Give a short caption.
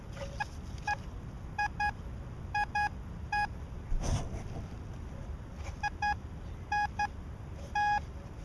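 Metal detector beeping as its search coil sweeps over the ground: short mid-pitched tones, mostly in quick pairs.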